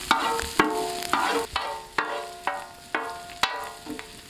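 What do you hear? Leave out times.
Shallots, curry leaves and green chillies sizzling in oil on a wide metal pan.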